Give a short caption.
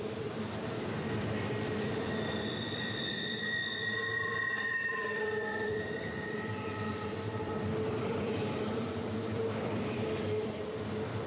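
Steel wheels of double-stack intermodal well cars rolling past close by on a curve: a steady loud rumble and clatter.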